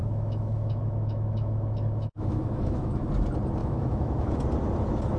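Caterpillar C15 diesel of a Peterbilt 389 truck idling with a steady low hum, with faint regular ticking. About two seconds in the sound cuts abruptly, and afterwards the truck is under way, its engine mixed with more road noise.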